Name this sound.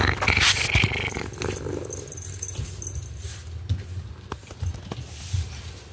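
cat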